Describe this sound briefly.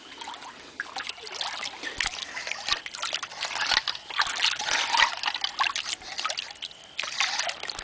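Shallow creek water sloshing and splashing in irregular bursts as someone wades and digs in the creek bed, with a few short knocks among the splashes.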